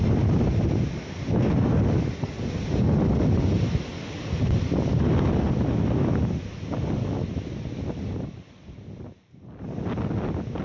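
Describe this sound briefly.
Cyclone wind gusting hard and buffeting the microphone in uneven surges.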